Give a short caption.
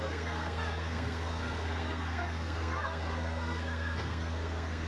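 Fire truck engine running steadily to drive its water pump, a constant deep drone, under the chatter of a crowd of onlookers.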